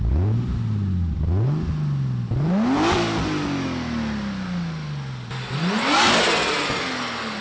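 Turbocharged BMW M20B25 straight-six being revved while the car is stationary: three quick throttle blips, then two higher revs that each fall slowly back toward idle. A high turbo whistle rises and falls with the two higher revs.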